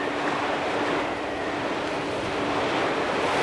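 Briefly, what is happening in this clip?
A fishing boat's engine running with a steady hum under the rush and splash of rough seas breaking against and over the hull.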